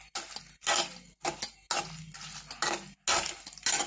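Metal spatula scraping and clinking against a metal pan, about two strokes a second, as fried prawns are stirred through a thick sauce.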